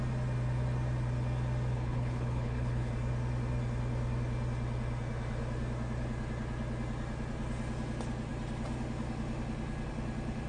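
A cargo van's engine idling steadily, a low even hum.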